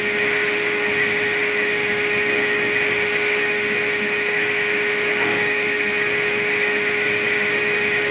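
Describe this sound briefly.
Sliding table saw running steadily with its dust extraction, crosscutting wooden door stiles and rails to length.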